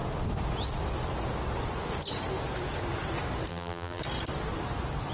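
Outdoor ambience: a bird gives a few short, high chirps, some sliding up and some sliding down, spaced a second or more apart. Under them runs a faint steady high insect tone and a constant low rumble.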